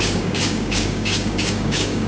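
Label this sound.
onion cutting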